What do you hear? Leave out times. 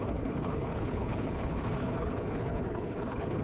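Wooden roller coaster train rattling and rumbling at speed over its wooden track.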